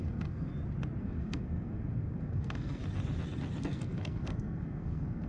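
Steady low rumble of wind buffeting the camera microphone, with scattered light clicks and taps from handling the spinning rod and reel during a fish fight.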